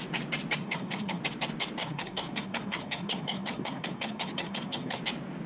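Felting needle stabbing rapidly into a wool-wrapped foam ball, about six short scratchy pokes a second, stopping near the end. Each stab drives the wool fibres down so they knit into the foam core.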